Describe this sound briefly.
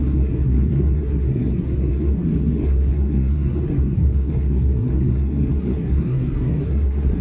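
Bombardier Dash 8 Q400's Pratt & Whitney PW150A turboprops heard from inside the cabin while the aircraft taxis: a loud, steady low drone with several held tones.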